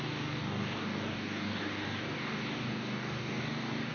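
Steady low hum of a running motor or engine, even and unchanging.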